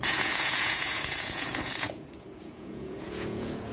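Stick (arc) welding: the electrode strikes an arc on the steel hinge and door frame and crackles for about two seconds, a short weld tacking the hinge in place, then the arc is broken and it stops sharply.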